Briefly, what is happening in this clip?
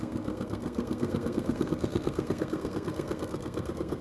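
Janome Skyline S9 sewing machine stitching at high speed during free-motion thread painting, a fast, even needle rhythm that runs steadily and swells slightly in loudness as the speed changes.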